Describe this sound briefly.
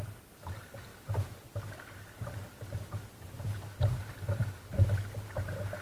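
Sea kayak being paddled: water slapping and knocking against the hull, with paddle splashes.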